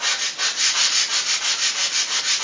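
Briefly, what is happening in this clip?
Hand sanding of hardened two-part polyester glazing putty on a painted bumper cover, with sandpaper wrapped on a semi-rigid sanding block.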